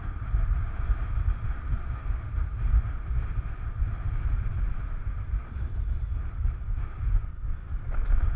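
Wind buffeting an action camera's microphone while riding a motor scooter, with the scooter's engine and tyres on brick paving running steadily underneath. There is a short knock near the end.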